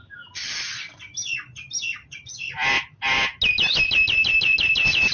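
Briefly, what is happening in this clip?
Nias hill myna calling loudly.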